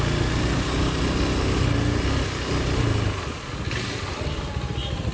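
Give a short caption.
KTM RC 390's single-cylinder engine running as the motorcycle rides in traffic.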